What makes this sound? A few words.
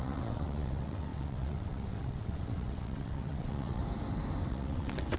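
car interior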